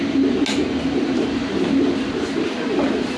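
Low, wavering background murmur with one sharp click about half a second in.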